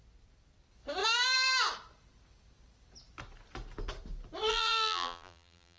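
Nubian goat kid bleating loudly twice, each call about a second long and rising then falling in pitch, with a few light knocks between the calls.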